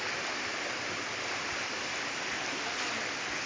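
Hill stream running over rocks in a steady, even rush of water.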